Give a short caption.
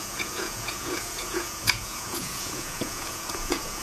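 Close-miked eating: dry black sesame seeds chewed and crunched, many short sharp crackles at an irregular pace over a steady hiss.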